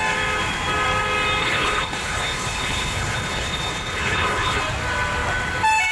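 Car horns honking in traffic: a long blast, then two more a few seconds later, over a steady rushing of floodwater and rain.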